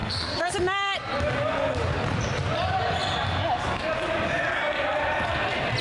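Basketball dribbled on a hardwood gym floor amid spectators' chatter and calls, with one loud shout about a second in.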